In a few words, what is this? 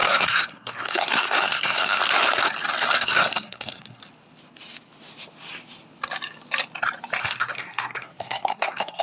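plastic bag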